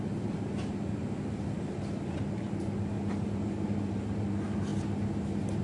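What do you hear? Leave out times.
Steady electrical hum of shop appliances such as refrigerated cases and air conditioning, with a low steady tone.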